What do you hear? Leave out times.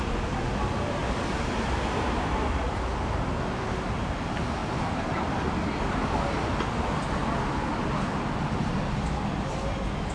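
Steady city street traffic noise, a continuous low rumble of vehicles running by.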